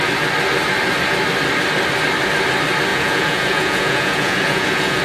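Spindle of a Hwacheon Cutex 160 CNC lathe running with no chuck fitted, held at about 2000 RPM. It makes a steady, even whir with a constant high tone.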